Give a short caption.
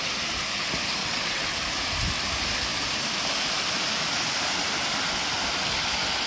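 Small mountain creek trickling over rocks, a steady rush of water.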